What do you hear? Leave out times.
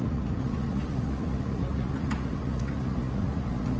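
A steady low hum runs throughout, with scattered light clicks and taps from the metal bows of a truck-bed soft top being handled and fitted.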